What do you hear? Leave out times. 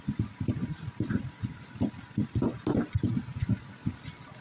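Wooden rolling pin rolling out bread dough on a countertop.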